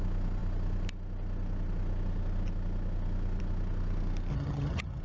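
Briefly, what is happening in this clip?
Small bus engine idling steadily, heard from inside the cabin by the open door.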